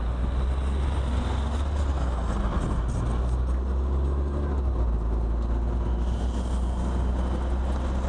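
Diesel city bus engine running as the bus drives through the junction, with a heavy low rumble. The sound cuts off suddenly near the end and gives way to much quieter street background.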